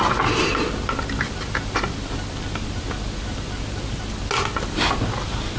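Small plastic model parts and a glue bottle being handled on a workbench: faint scattered ticks, then one sharp click about four seconds in.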